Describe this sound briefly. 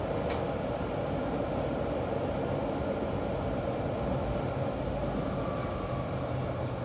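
Inside a Berlin U-Bahn IK-series train running through the tunnel: a steady rumble and hiss of wheels and running gear.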